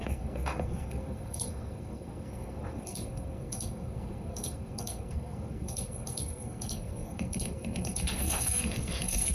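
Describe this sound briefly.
Apple Pencil tip tapping and scratching faintly on an iPad's glass screen while sketching, a scatter of short irregular clicks.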